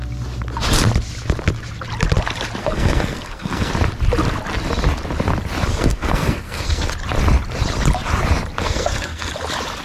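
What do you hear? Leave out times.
River water sloshing and splashing around a wading angler in steady rain, with many irregular clicks and knocks from handling the fly rod and gear close to the microphone.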